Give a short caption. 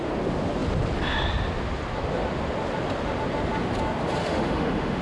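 Steady surf and wind noise at the water's edge.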